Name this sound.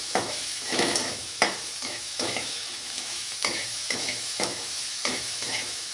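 frying pan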